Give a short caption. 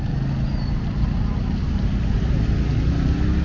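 City street traffic: car engines and tyres passing in a steady low rumble.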